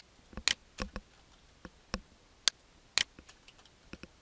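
Typing on a computer keyboard: a string of irregular, separate key clicks.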